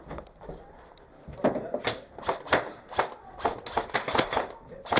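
Airsoft gunfire: a quick, irregular series of sharp clacks, about a dozen in three and a half seconds, beginning about one and a half seconds in.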